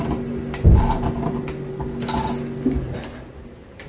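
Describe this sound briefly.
Light metallic clicks and ticks of a hand tool on the fittings of a hydraulic pump's slowdown needle valve as the stuck valve is worked loose.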